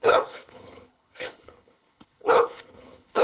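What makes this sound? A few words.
dog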